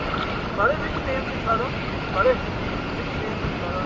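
Steady wind and water noise at the shore, with a few short, faint snatches of a voice.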